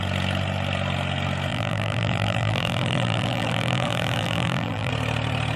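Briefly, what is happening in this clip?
Tractor engine running at a steady idle, a low engine note that changes pitch in sudden steps several times.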